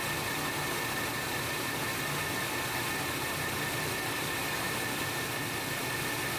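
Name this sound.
lathe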